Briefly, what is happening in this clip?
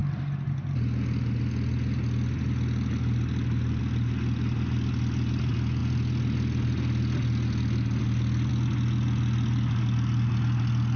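Rolls-Royce Merlin III V12 engine and propeller of a Hawker Hurricane Mk.I running at low power as the fighter taxis on the ground, a steady low drone.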